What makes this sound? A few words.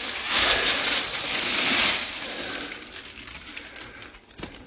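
packing material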